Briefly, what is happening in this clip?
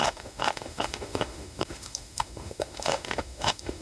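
Close-miked biting and chewing of crumbly white chalk-clay chunks.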